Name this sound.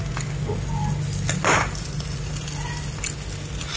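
fork on pan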